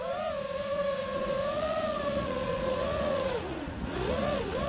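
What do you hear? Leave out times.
EchoQuad 230 FPV racing quadcopter's motors and propellers whining, the pitch rising and falling with the throttle.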